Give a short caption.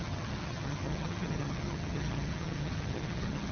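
Steady rain hissing.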